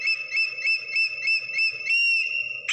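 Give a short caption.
Bald eagle call.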